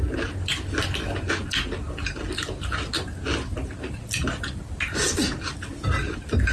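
Close-up eating sounds from two people eating with their hands: chewing and mouth noises, heard as many short, irregular clicks and crunches, with fingers working rice and vegetables on plates.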